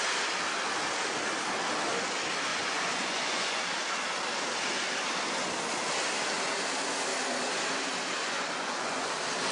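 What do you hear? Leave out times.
Freight train of tank wagons rolling past close by: a loud, steady rumble and clatter of wagon wheels on the rails.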